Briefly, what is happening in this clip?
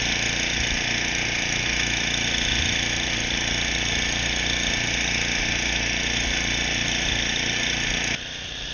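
Snowblower engine running steadily while the machine throws snow.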